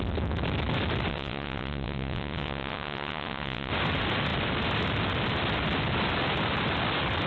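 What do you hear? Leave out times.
Helicopter engine and rotor running in steady flight, heard from inside the cabin as a loud, even rush of noise.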